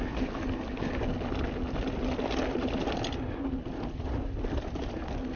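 Mountain bike riding down a dirt trail: tyres rolling and rattling over the ground, wind rumble on the camera, and a steady mechanical buzz throughout.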